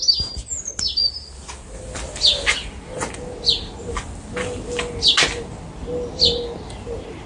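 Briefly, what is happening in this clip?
Birds chirping.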